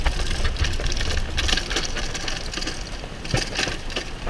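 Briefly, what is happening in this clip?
A moving bicycle rattling and clinking over bumps in the path, with many scattered sharp clicks over a steady wash of road and wind noise.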